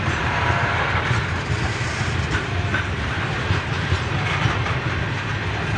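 Loaded grain train rolling past: steel wheels on rail under the hopper wagons, a steady rumble with occasional faint clicks.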